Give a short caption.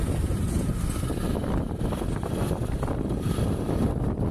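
Wind buffeting the microphone together with the engine and road noise of a moving two-wheeler, a steady low rumble.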